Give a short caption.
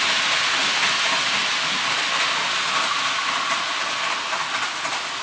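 H0 scale model train running along the layout's track.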